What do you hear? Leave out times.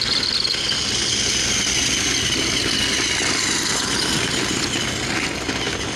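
Battery-operated Thomas the Tank Engine toy train's small electric motor whirring as the train runs on plastic track, with its wheels rattling.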